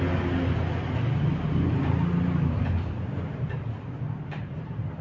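A low engine hum that grows louder over the first few seconds and then fades somewhat, with a couple of light clicks near the end.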